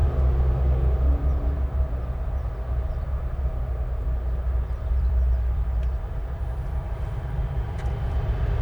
Baħar iċ-Ċagħaq, In-Naxxar, Malta - traffic in manhole
landfill site, traffic heard in a manhole. the air is full of bad smell. waiting for the bus to escape.
(SD702, DPA4060)